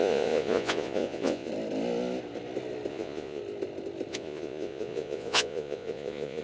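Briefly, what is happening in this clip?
Dirt bike engine running under changing throttle on a steep, rutted downhill trail, the pitch rising and falling.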